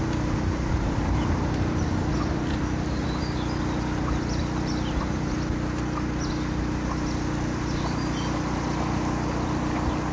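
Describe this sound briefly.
A canal boat's engine idling with a steady hum, while small birds chirp now and then.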